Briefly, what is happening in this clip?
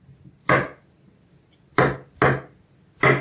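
Chef's knife dicing cooked potatoes on a wooden cutting board.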